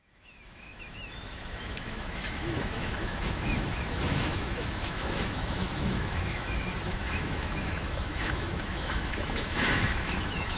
I am standing quite still against the fence while a number of Herefords come close enough to sniff my coat and chew the shotgun mic cover. Eventually they get bored and begin to wander away. Recorded with a Mix Pre 3, 2 Sennheiser MKH 8020s and a Rode NTG3.
England, United Kingdom, April 2019